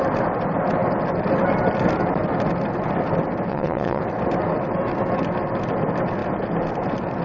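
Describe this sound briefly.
Steady road noise inside a vehicle driving at highway speed: a constant drone of engine and tyres with a faint steady hum running through it.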